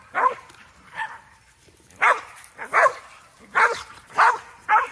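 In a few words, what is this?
dog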